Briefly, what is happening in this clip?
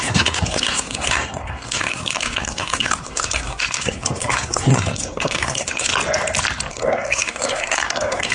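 A dog chewing raw chicken: an irregular stream of chewing and lip-smacking noises, starting after a moment of near silence.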